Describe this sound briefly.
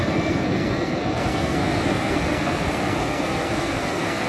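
Sea surf: small waves breaking and washing up the sand in foam, a steady rushing noise.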